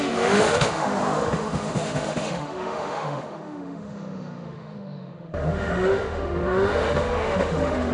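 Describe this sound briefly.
Turbocharged Chevy Silverado pickup drifting: its engine revs up and down in pitch again and again under wheelspin, over a hiss of spinning, squealing tyres.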